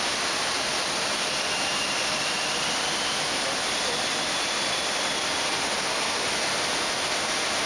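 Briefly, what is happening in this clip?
Woodworking machinery running with a steady, loud rushing noise.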